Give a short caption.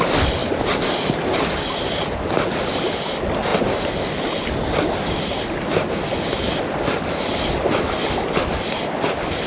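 Small wind-driven waves lapping and sloshing close by, with many small splashes and wind on the microphone.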